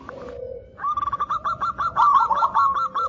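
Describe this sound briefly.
Zebra dove (local perkutut) calling.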